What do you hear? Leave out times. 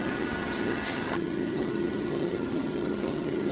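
Stir-frying crab in a carbon-steel wok on a commercial gas wok range: a steady drone from the range runs under repeated metal clanks and scrapes of utensils against the wok.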